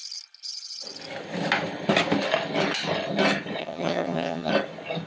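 A metal spoon stirring thick kadhi in an aluminium pressure cooker, scraping against the pot's sides and bottom in quick irregular scrapes and knocks. It starts about a second in, after a faint hiss.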